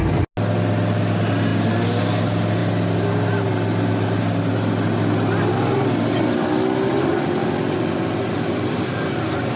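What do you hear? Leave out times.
Heavy diesel engine running steadily at a constant note amid street traffic.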